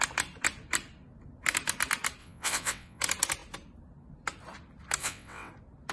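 Magnetic drawing pen pulling small metal beads up into the holes of a plastic magnetic bead board, each bead snapping into place with a sharp click. The clicks come in quick runs of several, with a short pause about three and a half seconds in.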